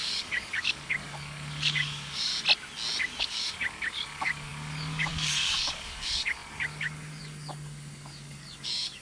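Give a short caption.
Wild birds calling.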